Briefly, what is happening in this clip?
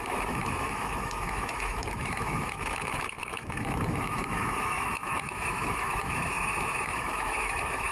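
Mountain bike ridden fast down a rocky, loose-gravel trail: a steady rush of wind on the camera's microphone with tyres crunching over stones and the bike rattling in many small knocks.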